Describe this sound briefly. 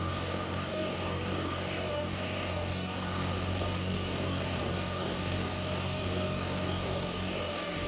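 Mahindra Oja 3140 tractor's diesel engine running steadily while pulling a tine cultivator through the soil.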